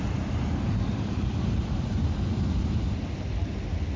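Steady rush of fast-flowing mountain stream water with a constant deep rumble.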